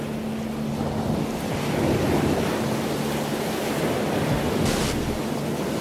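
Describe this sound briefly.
Rough sea.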